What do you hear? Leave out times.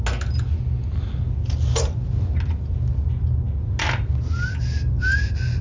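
Small metal parts clinking and clicking sharply now and then as they are handled, over a steady low hum.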